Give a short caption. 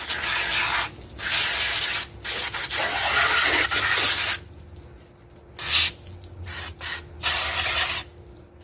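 Garden hose pistol nozzle squeezed on and off many times, its water jet spattering on a window air conditioner's styrofoam part to rinse it clean.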